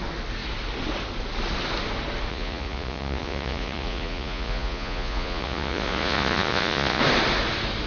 Liukuaicuo Harbor, Tamsui Dist. - At the beach
next to Small fishing port, Sound of the waves, At the beach
New Taipei City, Tamsui District, 16 April 2016